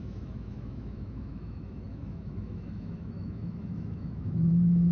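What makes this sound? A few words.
airplane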